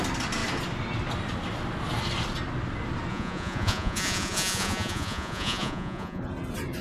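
Steel wire oven racks scraping and clattering against the rails and each other as they are slid out of a convection oven and handled, in several short bursts, over a steady low rumble.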